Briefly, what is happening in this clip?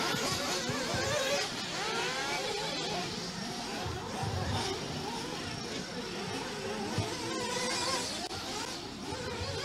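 Several 1:8-scale off-road RC cars racing, heard faintly from a distance.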